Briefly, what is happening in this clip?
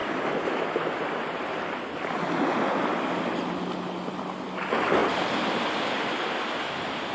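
Small waves breaking and washing up a sandy beach.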